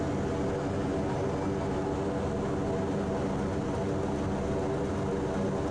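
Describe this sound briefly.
Twin PT6A turboprop engines and propellers of a Beechcraft King Air 90 running steadily at taxi power, heard inside the cockpit as an even, many-toned drone.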